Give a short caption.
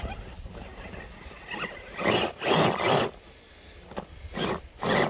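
FTX Kanyon RC scale crawler, fitted with a 15-turn motor, grinding over rock and dirt in short throttle blips.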